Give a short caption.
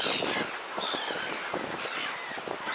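A flock of gulls calling: many short cries, singly and in quick runs, over the steady wash of rough surf breaking close by.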